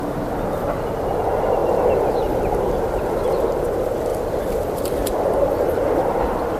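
Distant single-car diesel railcar running along the line: a faint, steady engine and running drone that grows slightly as it comes closer, with a few faint clicks about four and a half seconds in.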